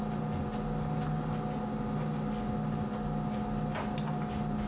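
Steady low electrical hum with a few faint clicks of a computer mouse and keyboard being worked, the clearest about three and a half seconds in.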